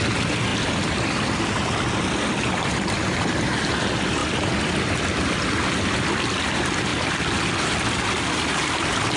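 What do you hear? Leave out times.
Water of a pondless garden waterfall spilling from under a flat capstone over stacked rocks and running through a pebble-lined stream: a steady splashing rush.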